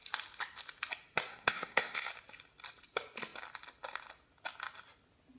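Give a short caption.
Crinkling and rustling of a small packaged instant-noodle seasoning sachet handled between the fingers: a few rustly bursts with pauses.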